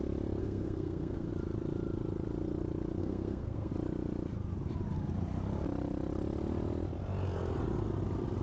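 Motorcycle engine running under load as the bike climbs a steep trail, its note steady but shifting in pitch a couple of times, about three and a half seconds in and again around five and a half to six and a half seconds in.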